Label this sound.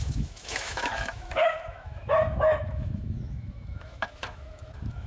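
dog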